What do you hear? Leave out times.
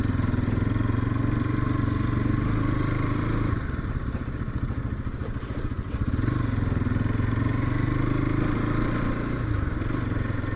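Motorcycle engine running while being ridden over a rough dirt track, its note dipping and picking up again several times.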